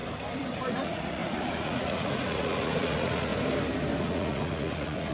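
Steady outdoor background noise, a hum like nearby road traffic, with faint indistinct voices.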